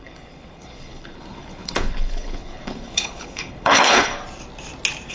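Metal clicks and clinks of a steel spanner wrench and suppressor parts being handled on a wooden workbench, with a louder clatter about four seconds in as the wrench is set down on the bench.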